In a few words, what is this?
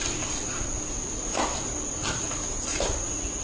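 handling noise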